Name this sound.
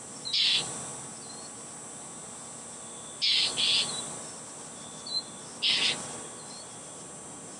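mockingbird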